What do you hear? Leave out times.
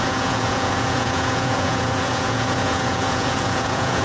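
Loud cabin ventilation fan of an inclined elevator car, running steadily as a constant whir with a few faint humming tones that do not change.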